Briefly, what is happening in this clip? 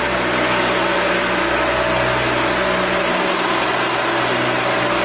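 U-Sand four-disc floor sander running steadily as its 80-grit discs sand a wood floor, with the steady hum of its dust-extraction vacuum.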